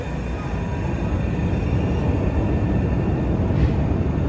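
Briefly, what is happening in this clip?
Train wheels rolling on the rails.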